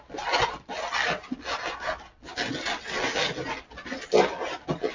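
Latex 260 modelling balloon squeaking and rubbing against itself and the hands as it is twisted into pinch twists: a run of short, irregular squeaks, the loudest right at the start.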